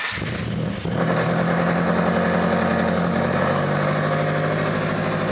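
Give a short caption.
Toyota GR86's 2.4-litre flat-four engine being started from inside the cabin.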